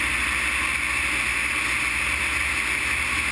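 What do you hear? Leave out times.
Extra 330 LC aerobatic plane's six-cylinder Lycoming engine and propeller running steadily in flight, mixed with loud wind rushing over a wing-mounted camera.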